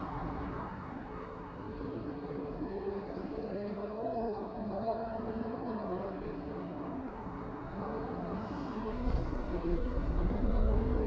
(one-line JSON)
{"title": "Lida, Belarus, at the church", "date": "2015-08-01 08:40:00", "latitude": "53.89", "longitude": "25.30", "altitude": "145", "timezone": "Europe/Minsk"}